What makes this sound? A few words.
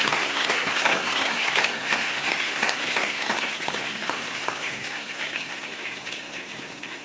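applause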